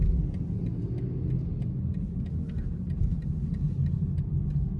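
Steady low rumble of road and engine noise inside the cabin of a BMW 420i convertible on the move.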